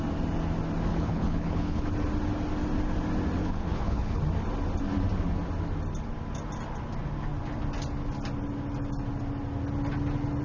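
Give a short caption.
BMW E36 318is four-cylinder race car engine heard from inside the stripped cabin at full throttle.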